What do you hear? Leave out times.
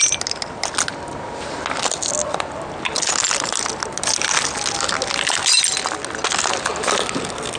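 Broken glass shards from smashed paint-filled bottles crunching and clinking in irregular sharp clicks.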